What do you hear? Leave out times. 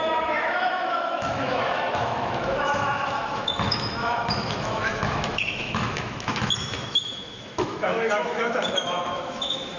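Indoor basketball game: the ball bouncing on the sports-hall floor, with players' shouts and talk and short high shoe squeaks, all echoing in the large hall.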